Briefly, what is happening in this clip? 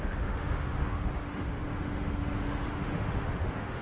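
Wind buffeting the microphone over breaking waves and running boat engines.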